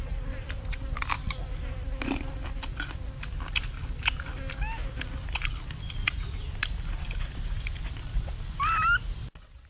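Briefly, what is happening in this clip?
Crunchy chewing and biting, with many short clicks, over a steady high insect drone.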